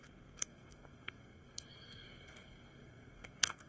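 Scissors cutting thin aluminium sheet from a drink can: a few faint clicks, then one sharp snip about three and a half seconds in.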